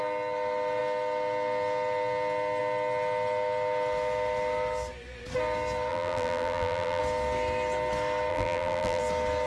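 Dubuque Fighting Saints' ice-hockey goal horn, a multi-tone chord horn, sounding two long, steady blasts of about five seconds each, split by a brief break just after four and a half seconds in.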